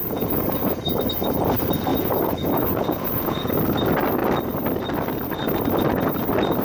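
Wind buffeting the microphone on the deck of a fishing boat under way, in uneven gusts, over the low steady rumble of the boat's engine and the rush of the sea.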